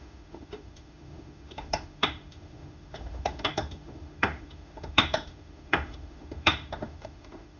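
A series of sharp, irregular clicks and light knocks, about nine of them starting about one and a half seconds in, from the pitot-static test set being worked by hand as it draws the altimeter up to a higher test altitude.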